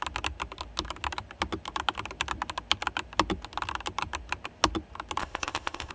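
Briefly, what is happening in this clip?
Full-size RK mechanical keyboard with light K-white switches, typed on quickly with both hands.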